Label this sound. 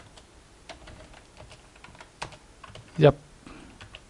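computer keyboard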